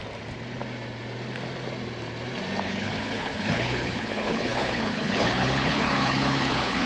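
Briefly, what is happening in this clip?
Off-road vehicles crawling over a loose, rocky trail: engines at low revs, rising and falling with the throttle, over tyres crunching and popping on gravel and rock. First comes the 1995 Jeep Wrangler.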